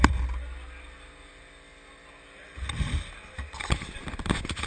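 Camera handling noise: a low rumble with sharp clicks and knocks near the start, then again from about three seconds in.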